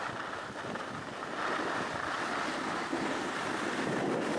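Skis sliding over packed snow with wind rushing across the microphone while skiing downhill: a steady loud hiss that grows louder about one and a half seconds in.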